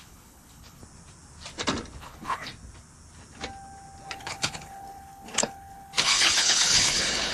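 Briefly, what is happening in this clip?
A few sharp clicks and a short steady tone.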